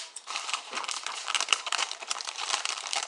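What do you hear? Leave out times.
A crinkly foil-lined chip bag being handled and pulled open.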